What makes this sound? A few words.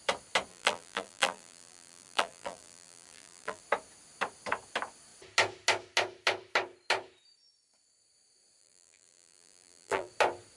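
wood knocking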